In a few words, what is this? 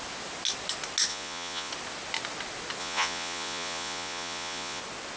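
hand tool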